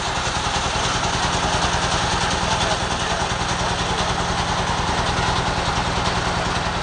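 Inboard engine of a passenger motor boat running steadily under way, a fast, even low throb, with a constant hiss of water and wind over it.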